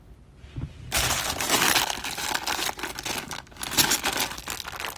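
A clear plastic coin bag being torn open and crinkled by hand, a dense crackling that starts about a second in.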